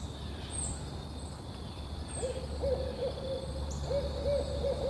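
Barred owl calling: a rhythmic run of hoots starting about two seconds in, over a steady high-pitched hum.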